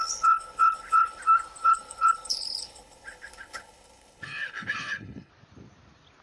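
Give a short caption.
Ferruginous pygmy-owl singing.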